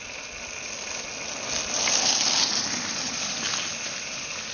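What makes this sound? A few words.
ambient noise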